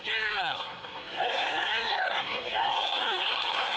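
People yelling and cheering after a bowling strike: a short cry just after the start, then long drawn-out overlapping yells from about one and a half seconds in.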